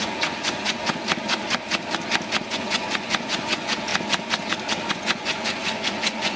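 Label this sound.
knife chopping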